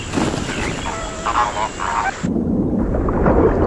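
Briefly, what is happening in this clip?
American flamingos honking.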